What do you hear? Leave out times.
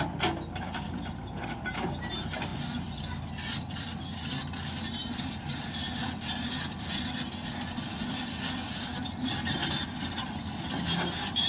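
Diesel construction machinery running steadily, with many sharp clanks and knocks over the engine's rumble.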